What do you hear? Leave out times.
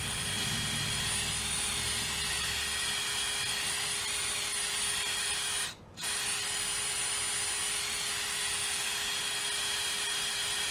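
Cordless brushless drill running steadily with its bit turning inside a pintle hitch's shaft sleeve, its whine wavering a little in pitch.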